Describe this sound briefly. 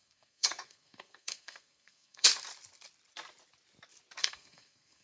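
A blade chopping at the stalk of a harvested oil palm fruit bunch.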